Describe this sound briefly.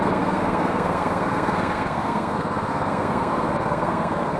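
Snowmobile engine running steadily as the machine rides along a snow track, with no revving or change in speed.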